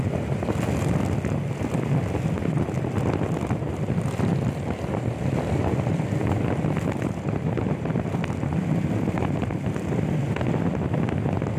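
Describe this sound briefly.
Wind buffeting the microphone of a phone riding on a moving motorcycle, over the steady drone of the engine and tyres on the road.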